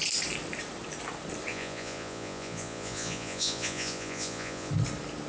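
A cat chewing cooked sea bream bones off a plate: faint wet clicks and crunches in short clusters, loudest just after the start, with a soft low bump about four and a half seconds in.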